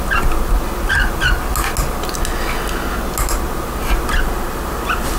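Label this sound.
computer mouse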